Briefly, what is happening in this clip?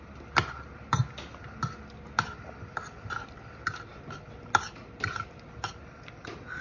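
Spoon and fork clinking and scraping against a plate of rice.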